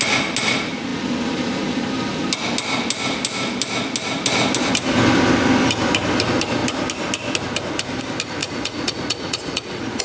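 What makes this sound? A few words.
hammer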